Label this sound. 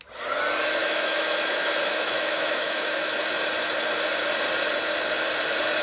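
heat gun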